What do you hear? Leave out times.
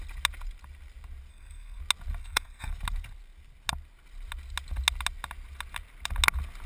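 Downhill mountain bike ridden fast down a dirt and rocky trail, heard from a helmet camera: wind rumbling on the microphone, tyre noise on dirt and stones swelling and fading with speed, and frequent sharp clicks and clatters as the bike rattles over bumps.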